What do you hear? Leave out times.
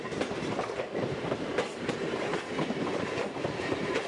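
Passenger coaches of a train rolling past close by, with a continuous rumble and the wheels clacking over the rail joints.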